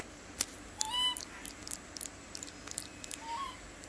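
Baby monkey giving two short, high-pitched calls that rise at the end, about two seconds apart. Two sharp clicks come just before the first call.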